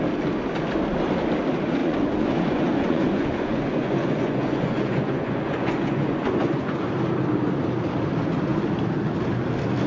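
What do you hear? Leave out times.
Miniature railway train running along the track: a steady, even rumble of wheels on rail.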